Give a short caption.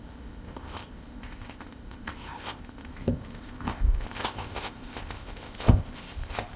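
Cellophane shrink-wrap crinkling and tearing as a sealed cardboard trading card box is handled and unwrapped, with a few light knocks of the box on the table.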